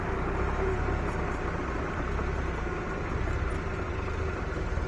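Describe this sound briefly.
Hino Dutro dump truck's diesel engine running steadily at low revs as the fully loaded truck creeps slowly along.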